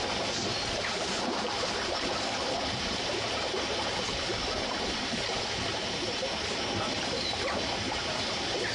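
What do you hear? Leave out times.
Small waves lapping and trickling against a boat hull, a steady splashy wash with a few sharp ticks.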